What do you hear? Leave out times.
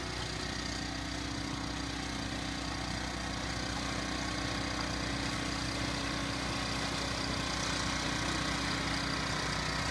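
Snowblower engine running steadily, gradually getting louder.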